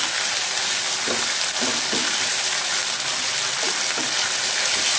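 Sliced onions, green chillies and curry leaves sizzling steadily in hot oil in a kadai as they are sautéed toward translucence, with a spatula stirring them and scraping the pan a few times.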